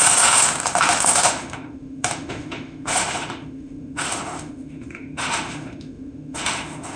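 Dried cocoa beans dropped into a stainless steel bowl on a kitchen scale. First comes a dense rattle for about a second and a half, then five short rattles a second or so apart as a few beans at a time are added to bring the weight up to 100 grams.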